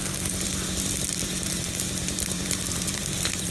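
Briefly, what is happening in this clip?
Brush pile of green interior live oak branches burning, crackling and popping steadily.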